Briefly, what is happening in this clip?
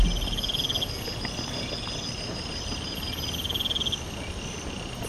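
Night insects, crickets, chirping in a steady repeating rhythm, with a few rustles and knocks from wild boar and piglets foraging on leaf litter.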